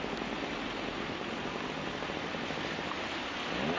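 Steady roar of breaking ocean surf mixed with wind noise on the microphone. A short rising whine comes in near the end.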